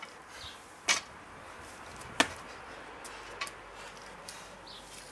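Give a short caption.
Loaded barbell clanking during repeated snatches.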